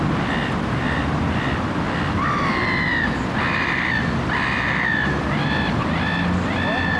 Parc Louise-Marie, Namur, Belgique - Windy day park ambience near the pond
Ducks, seagulls, sirens.
Tech Note : Sony PCM-D100 internal microphones, wide position.